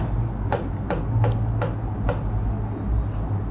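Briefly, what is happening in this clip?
Stylus tapping and scratching on an interactive display screen during handwriting: a string of light, irregular clicks over a low steady hum.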